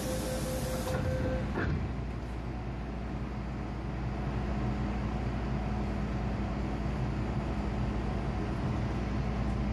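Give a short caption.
MTR Tseung Kwan O line M-Train heard from inside as it pulls out of a station into the tunnel: a steady wheel-and-track rumble.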